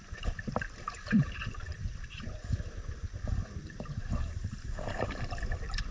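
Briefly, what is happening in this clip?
Water gurgling and sloshing around a camera held underwater, with scattered small clicks.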